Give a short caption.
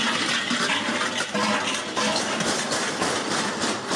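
Many large cowbells worn by Perchten runners, clanging together in a dense, continuous metallic clatter.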